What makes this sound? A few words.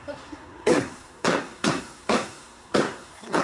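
firework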